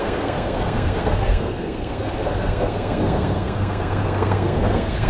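Fire hose water jet rushing steadily, over the low, steady hum of a pump engine.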